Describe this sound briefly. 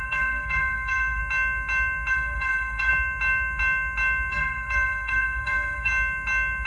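Railroad grade-crossing warning bell ringing in rapid, evenly repeated dings over a steady low rumble from the freight train.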